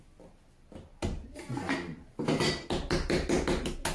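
Quick, regular taps, about five a second, of a ball of bread dough being rounded under the palm on a granite countertop. They start about two and a half seconds in, after a near-quiet stretch with a few soft knocks.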